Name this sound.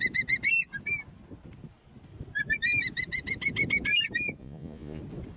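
hawk-eagle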